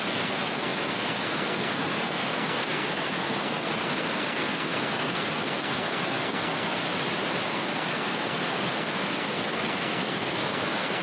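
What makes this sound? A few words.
static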